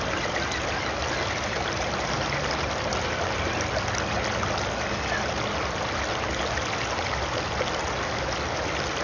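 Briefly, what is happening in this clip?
Water flowing steadily: a continuous, even rushing and trickling that holds the same level throughout.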